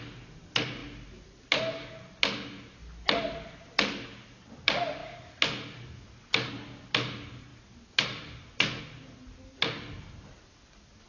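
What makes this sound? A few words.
frame drum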